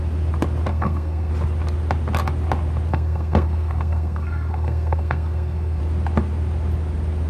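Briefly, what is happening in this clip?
Scattered light clicks and taps of a small 3D-printed RC car front axle and its plastic steering gears being handled and turned, over a steady low hum.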